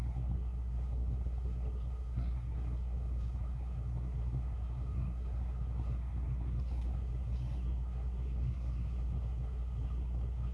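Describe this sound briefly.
Steady low rumble of an idling truck engine, unchanging throughout.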